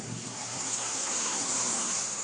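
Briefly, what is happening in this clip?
Four-wheeler (ATV) engine running as it wades through a flooded mud hole, with water churning around the tires.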